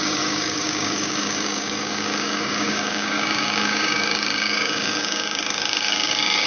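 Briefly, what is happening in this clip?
A wood lathe starts up and a bowl gouge cuts into a spinning block of 2x8 construction lumber, giving a loud continuous shaving and scraping noise over the lathe motor's steady hum.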